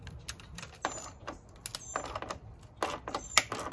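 Irregular clicking and short scraping rasps of hand work on a Jeep Wrangler hardtop: a wiring harness and its plastic fittings are handled and a driver works at a fitting. The loudest clatter comes about three seconds in.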